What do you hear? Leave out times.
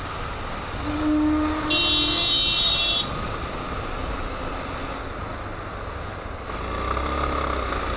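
Motorcycle engine running under way in traffic, heard from a helmet-mounted camera with wind and road noise.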